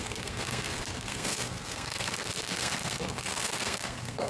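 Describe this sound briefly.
Wrapping material being handled and crinkled: a dense, irregular run of crackles and rustles.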